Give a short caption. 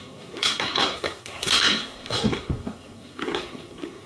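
A person chewing crunchy Takis Fuego rolled corn tortilla chips close to the microphone, with irregular crunches throughout.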